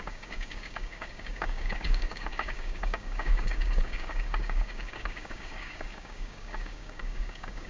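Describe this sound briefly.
Mountain bike riding fast down a dirt trail, heard from an action camera mounted on it or the rider: steady wind rumble on the microphone with frequent rattles, clicks and knocks from the bike and its tyres over the rough ground.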